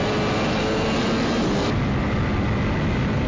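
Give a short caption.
Ducati V4 superbike engine at high road speed, revs repeatedly falling and climbing as the rider rolls off, shifts and accelerates hard again.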